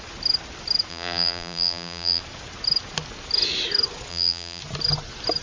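A cricket chirping steadily, short high chirps a little over two a second, with faint rustling twice.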